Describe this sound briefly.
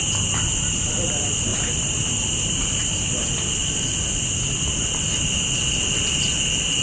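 Steady, high-pitched chorus of insects in the surrounding fields, holding two unbroken pitches, over a low rumble.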